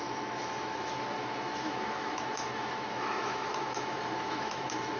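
Computer mouse clicking in quick press-and-release pairs, four times, as photos are stepped through on screen, over a faint steady hum.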